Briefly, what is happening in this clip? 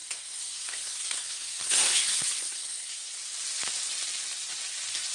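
Pieces of yellowfin tuna frying in hot oil in a wok, a steady sizzle with sharp spitting crackles throughout.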